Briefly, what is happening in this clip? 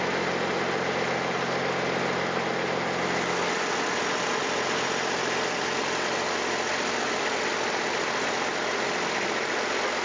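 Vehicle engines idling under a loud, steady background noise.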